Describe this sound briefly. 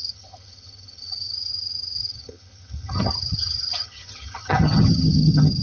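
Insects droning steadily at a high pitch.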